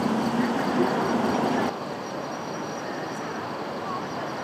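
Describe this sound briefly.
Outdoor street ambience.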